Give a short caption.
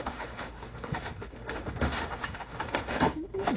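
Cardboard collectible box being handled and its packaging shifted: a string of irregular clicks, taps and rustles.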